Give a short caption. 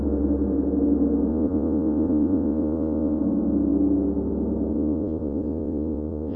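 Large tam-tam gong played softly with a soft mallet.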